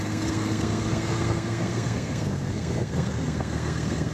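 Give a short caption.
Engine of a small open-sided passenger vehicle running while under way, heard from inside the cab, over a noisy rush with rattles.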